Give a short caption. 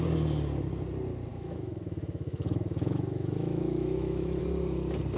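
250cc ATV engine running under way, its pitch rising and falling several times as the throttle is opened and eased off.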